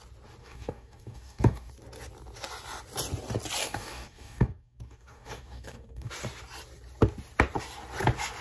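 Cardboard packaging being handled and opened: a printed sleeve slid off a white box and the lid flap lifted, with scraping and rustling of card and several sharp taps and knocks.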